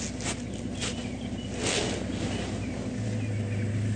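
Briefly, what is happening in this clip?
Game-drive vehicle's engine running at idle, a steady low hum, with scattered clicks and crackles over it.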